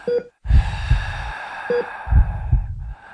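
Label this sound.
breathing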